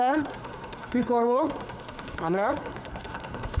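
A wood lathe running steadily with a turned wooden spindle spinning on it, its continuous motor sound heard between short bursts of speech.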